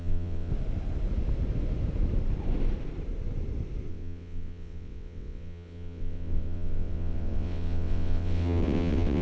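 Wind from a tandem paraglider's flight buffeting the microphone of a camera on a selfie stick: a loud, steady low rumble that swells strongest near the end.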